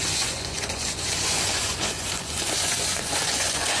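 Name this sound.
plastic film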